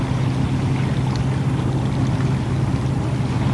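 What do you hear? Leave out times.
Steady low drone of a distant engine over faint waterside ambience, with a few soft clicks.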